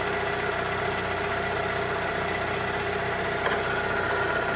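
2000 Toyota Camry's 2.2-litre four-cylinder engine idling steadily.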